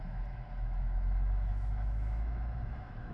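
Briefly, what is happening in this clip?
Road and engine noise inside a moving car's cabin.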